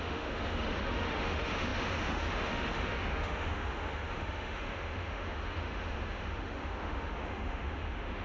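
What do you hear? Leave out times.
Airbus A330-300's two General Electric CF6-80E1 turbofan engines spooling up to takeoff thrust.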